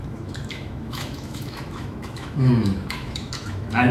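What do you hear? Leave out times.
People eating a seafood boil with their fingers: chewing and many small, sharp clicks of food and tableware, over a steady low room hum.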